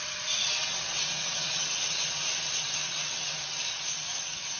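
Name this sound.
tool scraping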